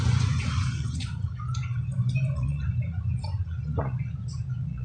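A person drinking water from a plastic cup, with gulps and swallows close to the microphone and short wet clicks. A steady low hum runs underneath.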